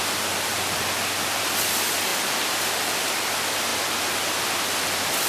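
Steady hiss of background noise with a faint low hum, and a couple of brief faint swells in the hiss.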